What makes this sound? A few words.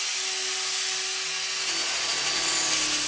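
electric knife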